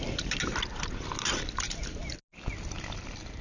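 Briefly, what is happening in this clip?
Light clicks and scrapes of cut potato pieces against a steel bowl as they are rinsed by hand.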